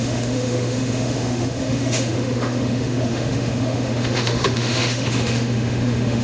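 Minced garlic sizzling faintly in oil in a stainless steel pot, with a wooden spatula scraping and tapping against the pot a few times. A steady low hum runs underneath.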